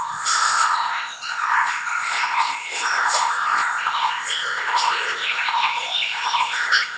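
Birds chirping and chattering, many short repeated calls overlapping, with a brief hissy rustle about half a second in.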